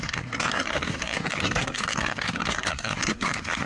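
Clear plastic zip bag crinkling and rustling as hands unpack a wiring kit from it, a dense run of quick crackles.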